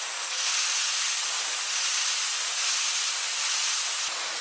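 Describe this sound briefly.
Angle grinder with an abrasive disc sanding rust off a cast-iron coal iron: a steady motor whine under a rough hiss that swells and eases as the disc is pressed on and lifted off the metal.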